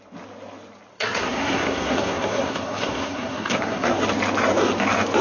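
A metal ladle stirring grated cheese into a thick sauce in a metal kadai: wet sloshing of the sauce with many clinks and scrapes of metal on the pan, starting suddenly about a second in after a quiet start.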